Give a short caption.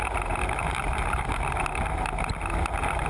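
Sea-Doo personal watercraft's engine running at speed, with the hiss of spray and water rushing past the hull.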